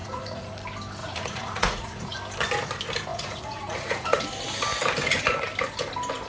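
Aquarium water trickling and bubbling over a steady low hum, with scattered light clicks and clinks.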